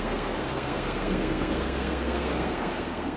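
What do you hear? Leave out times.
Sea surf breaking and washing over a rocky shoreline, a steady rush that swells and eases, with a low rumble of wind on the microphone.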